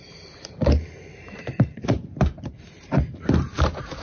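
Irregular metallic clicks and knocks from a hex driver bit working screws in the galvanized sheet-metal panel of an air handler: about eight short, sharp strikes scattered through, with quieter gaps between.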